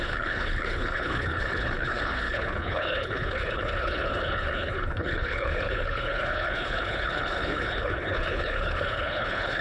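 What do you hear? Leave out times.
The 21-turn electric motor and drivetrain of a 1989 MRC Road Winner RC buggy whining, the pitch rising again and again as it accelerates, over a steady rumble of tyres on a rough road.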